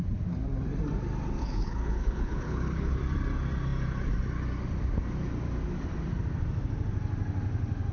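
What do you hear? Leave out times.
Motor scooter ride heard from the seat: a steady low rumble of wind and road noise as the scooter rolls slowly along.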